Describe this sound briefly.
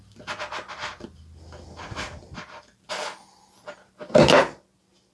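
Plastic clicks and knocks of a front-load washer's detergent dispenser drawer being pulled out and a detergent jug and its cap being handled.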